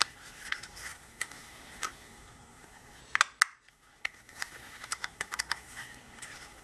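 Plastic light-switch box and lid being handled and pressed together: scattered sharp clicks and light rubbing and scraping of hard plastic, with the loudest clicks about three seconds in.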